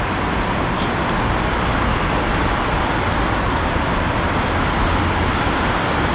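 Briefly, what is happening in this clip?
Steady rumble and hiss of road traffic, with no single vehicle standing out.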